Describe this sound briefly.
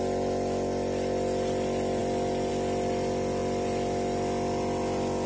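Steady hum of a running machine motor.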